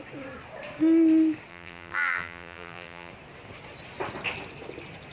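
Birds calling outside: a short, steady hooting note about a second in, a brief rising-and-falling call a second later, and a rapid, high-pitched twittering near the end.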